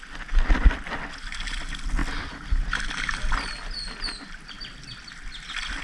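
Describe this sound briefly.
Wind rumbling on a chest-mounted camera's microphone, with handling knocks and rustles from the angler moving about.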